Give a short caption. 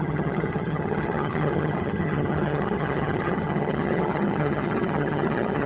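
Helicopter flying low, its rotor chopping loud and steady with a fast, even beat.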